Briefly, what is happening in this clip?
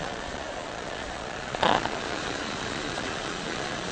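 Motorcycle ridden at road speed.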